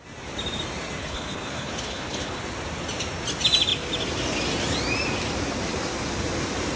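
Riverside ambience: a steady noisy background with birds calling over it. Short chirps come first, then a rapid trill about three and a half seconds in that is the loudest sound, followed by several rising-and-falling whistled calls.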